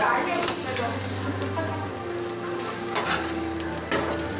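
Quesadillas sizzling on a flat-top griddle while a metal spatula scrapes and clicks against the griddle plate as they are lifted and flipped. There are sharp scrapes at the start, about a second in, and twice more near the end, over a low steady hum.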